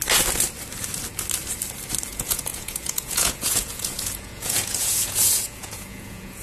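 Clear plastic film crinkling and tearing as it is handled and pulled off a honeycomb activated-carbon air purifier filter. Irregular crackles, the sharpest about a quarter second in, die down about a second before the end.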